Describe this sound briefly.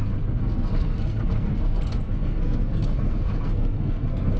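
Cat 963K track loader's diesel engine running steadily with a low rumble.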